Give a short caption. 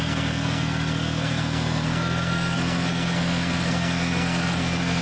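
Kubota compact tractor-loader-backhoe's diesel engine running steadily.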